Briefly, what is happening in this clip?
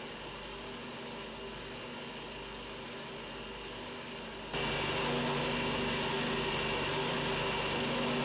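Electric motor spinning a buffing wheel, polishing a brass Primus stove tank.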